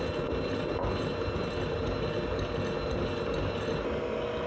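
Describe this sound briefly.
Electric hand mixer running steadily, its wire beaters whipping egg whites as sugar is added for meringue.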